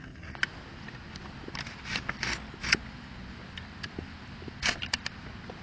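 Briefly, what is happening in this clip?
Water sloshing and scattered sharp clicks and knocks over a steady hiss, made by a spearfisher moving in a river with his mesh catch basket and wooden speargun.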